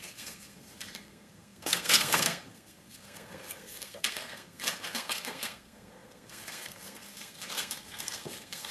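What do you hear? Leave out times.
Dry magnolia leaves crackling and rustling in irregular bursts as they are handled and pressed into place by hand.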